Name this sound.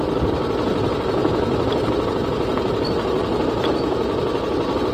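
motorcycle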